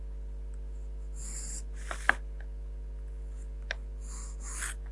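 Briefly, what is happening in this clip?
Graphite pencil scratching across drawing paper in three short spells of strokes, with a few light clicks as the plastic set square and pencil touch the drawing board, over a steady low electrical hum.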